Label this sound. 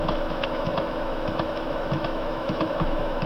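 computer mouse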